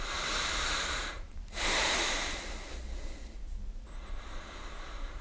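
A person breathing slowly and deeply while holding a yoga twist: three long, airy breaths, each about a second and a half, the last one fainter.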